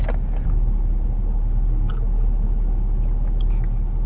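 Steady low rumble of a Chevrolet car's engine idling, heard from inside the cabin.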